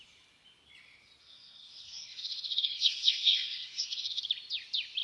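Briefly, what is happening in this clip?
A small songbird singing: two bouts of rapid, high chirps that fall in pitch.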